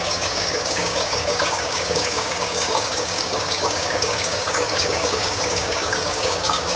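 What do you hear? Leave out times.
A thin stream of water pouring steadily into an aquarium, splashing and bubbling at the surface.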